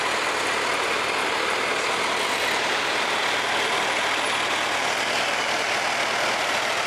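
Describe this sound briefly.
Steady hum of road traffic, with cars idling and moving slowly.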